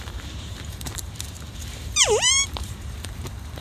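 A dog gives one short whine about two seconds in, its pitch dipping and then rising again. Faint crunching footsteps on dry ground are heard around it.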